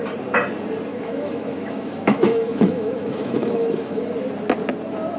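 Dishes and glasses clinking at a restaurant table: a handful of short, sharp knocks and clinks, the loudest about two and a half and four and a half seconds in, over a faint murmur of voices.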